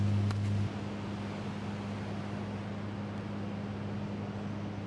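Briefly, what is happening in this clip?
A car driving along city streets: a steady low engine hum over road noise.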